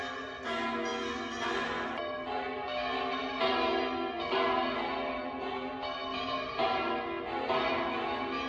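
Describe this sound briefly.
Church bells pealing: a quick run of strikes on several bells of different pitch, their tones ringing on into one another.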